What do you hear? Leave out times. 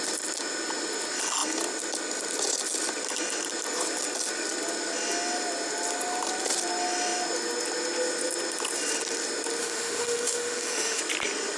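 Masking tape being cut and peeled off a freshly painted outboard motor hood.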